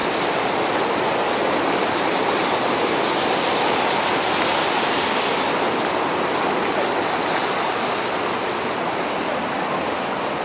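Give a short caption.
Steady rushing of falling water from Horsetail Falls, an even hiss that doesn't break or change.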